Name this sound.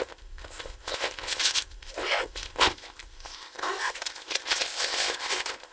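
zipper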